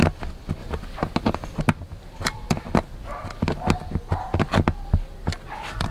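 Sharp metallic clicks and taps, several a second at uneven spacing, from a steel socket tool turning a 10 mm bolt that holds a motorcycle seat down.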